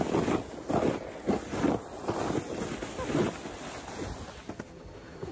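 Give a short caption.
Plastic basin sled scraping and hissing over packed snow at speed, with wind buffeting the microphone.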